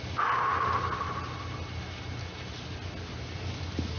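A single sudden crash about half a second in that rings away over a second and a half, over a steady low hum.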